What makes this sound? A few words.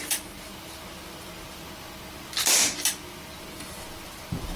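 airsoft revolver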